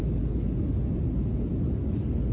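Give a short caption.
Airliner cabin noise in flight: a loud, steady low roar of the engines and airflow, unchanging throughout.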